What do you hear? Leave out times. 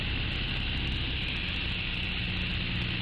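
Piper PA-38 Tomahawk's four-cylinder Lycoming engine and propeller heard from inside the cockpit, throttled back near idle through the landing and rollout. A steady loud hiss of airflow and cabin noise lies over it, and the engine's pitch shifts a couple of times.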